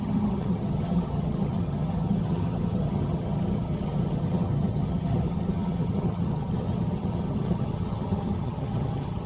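Steady low mechanical hum with a few faint steady tones above it, unchanging throughout.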